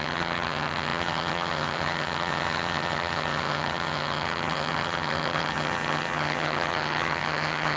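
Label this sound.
truck engine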